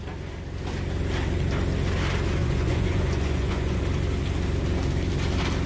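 A fishing boat's engine running steadily with a deep hum, with scattered short clicks and hisses over it.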